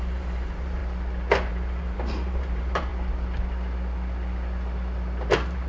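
A microwave oven running with a steady electrical hum while plastic Nerf blasters overheat and burn inside it. A few sharp pops or cracks break through the hum, the loudest about one and a half seconds in and near the end.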